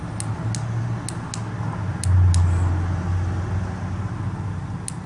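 Sharp switch clicks, mostly in pairs, from a small rechargeable keychain flashlight's push button as it is switched on and through its modes. Under them runs a low steady hum that grows louder for about a second near the middle.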